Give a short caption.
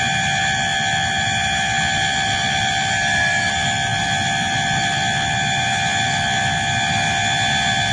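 Chorus of night insects in a rice paddy: a steady, unbroken high-pitched drone made of many tones at once, holding the same level throughout.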